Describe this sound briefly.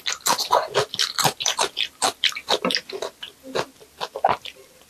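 Close-miked chewing and crunching of cold mulhoe (raw seafood, vegetables and somen noodles in icy broth), mouthful after mouthful.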